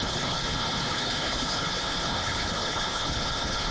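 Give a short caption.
Compressed-air paint spray gun hissing steadily as it sprays paint.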